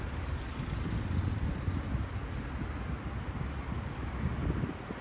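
Street ambience: steady road-traffic noise with a low rumble of wind buffeting the microphone.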